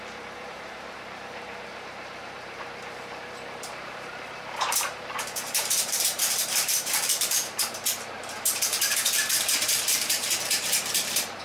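Ratchet tie-down strap being cranked tight to hold a load: a fast clattering run of ratchet clicks starts about four and a half seconds in, breaks off briefly, then goes on again, over a steady hum.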